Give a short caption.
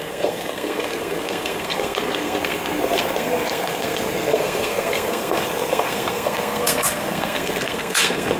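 OO gauge model train, a small locomotive hauling coaches, running on the layout's track with a steady whirring hum that grows louder as it passes and fades away.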